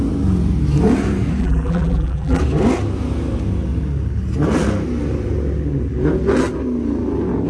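A car engine being revved in quick throttle blips, over and over about every one to two seconds, each rising sharply in pitch and falling back to a rumbling idle.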